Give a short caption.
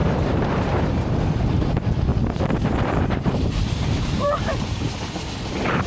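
Snow tube sliding fast down a snowy slope: a loud, steady rush of wind buffeting the microphone over the hiss of the tube on the snow.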